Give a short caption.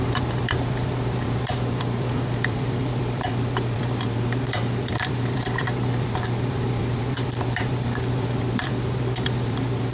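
A lock pick and tension wrench working in the keyway of an ASSA V-10 high-security cylinder, which has six top pins and five side finger pins: irregular small metallic clicks and ticks, some in quick clusters.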